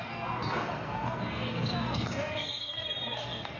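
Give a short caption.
A basketball being dribbled and sneakers squeaking on a gym's hardwood court, with voices ringing in the hall.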